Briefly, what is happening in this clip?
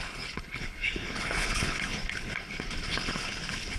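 Skis sliding over snow.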